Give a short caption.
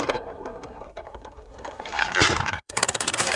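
Toy train engines rolling and rattling along a plastic play-set track.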